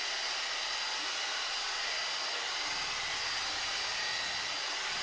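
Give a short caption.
Electric paddle mixer churning plaster mix in a plastic bucket, its motor running at a steady high speed.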